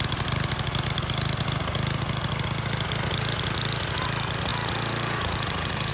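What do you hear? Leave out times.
Gas-powered two-stage snowblower's small engine running steadily with a fast, even putter.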